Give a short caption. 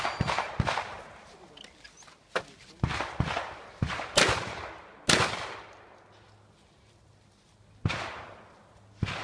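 Shotgun fired in a long run of shots while shooting a practical-shooting (IPSC) stage: sharp reports, often two to four in quick succession, each dying away briefly.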